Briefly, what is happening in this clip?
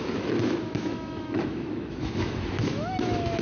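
Fireworks display.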